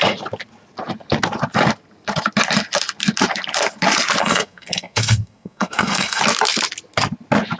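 Hands opening a cardboard football trading-card box: irregular rustling, scraping and clicking of card stock as the flip-top lid is worked open, with a sharp snap just under half a second in.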